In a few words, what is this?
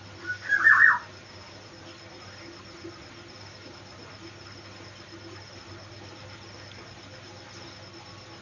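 songbird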